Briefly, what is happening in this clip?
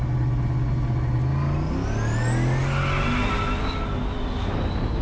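The turbocharged LSA V8 of a 1987 Chevrolet Caprice Landau runs steadily.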